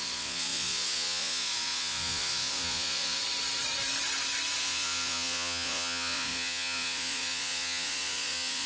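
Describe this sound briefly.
Hand-held angle grinder running steadily against a steel vehicle chassis frame, grinding off rust and corrosion.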